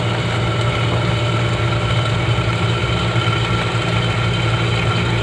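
Gyoza frying and steaming in a little water in a lidded pan on the stove: a steady low hum with a hiss over it, unchanging throughout.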